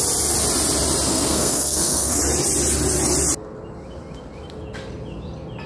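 Compressed air hissing steadily from a blow gun, cutting off suddenly about three and a half seconds in. A few faint light clicks follow.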